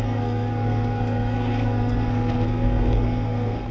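Bobcat T66 compact track loader's diesel engine running steadily under load, heard from inside the closed cab: a constant low drone with a steady whine above it.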